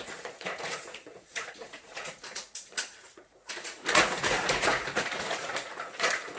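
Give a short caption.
Plastic packaging crinkling and rustling as it is handled and opened, with scattered clicks and knocks.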